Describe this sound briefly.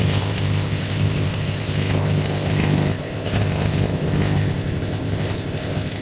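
Diesel tractor engine running steadily under load while pulling a rotavator through dry soil.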